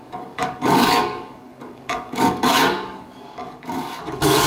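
Saw file stroking across the steel teeth of a crosscut hand saw clamped in a saw vise: three rasping file strokes, about one every second and a half, the loudest near the end.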